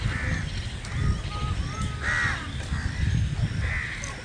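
Crows cawing several times, over a low rumble on the microphone.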